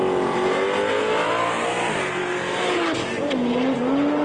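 Drag-racing Ford Cortina with a Ford Barra inline-six accelerating flat out down the strip. The engine note climbs, then drops sharply twice, about two and three and a half seconds in, and carries on loud.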